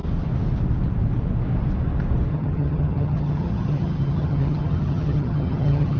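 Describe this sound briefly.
Downtown street traffic: a steady low rumble of vehicles.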